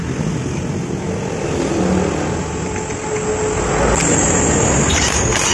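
Flywheel puller being worked on a motorcycle magneto rotor, with a few sharp metallic clicks near the end as the rotor is freed. A steady low engine-like rumble slowly grows louder underneath.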